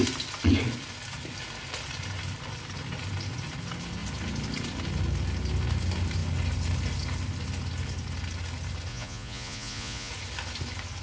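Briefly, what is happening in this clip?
Masala-marinated small whole fish frying in hot oil in a kadai, a steady sizzle as more pieces are laid into the oil.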